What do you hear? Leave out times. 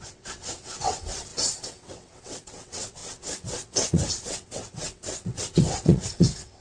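Bristle paintbrush scrubbing oil paint onto a stretched canvas in quick, irregular back-and-forth strokes, with occasional soft thumps.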